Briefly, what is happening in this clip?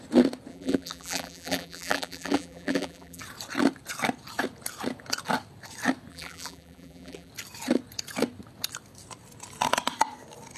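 A person biting and chewing hard clear ice from a long ice stick: a dense, irregular run of sharp crunches and cracks as the ice breaks between the teeth.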